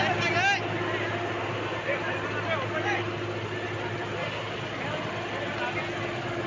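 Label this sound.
tractor engine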